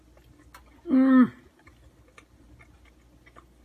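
A person chewing a bite of pizza, with faint clicking mouth sounds, and about a second in a short, loud 'mmm' of enjoyment that drops in pitch as it ends.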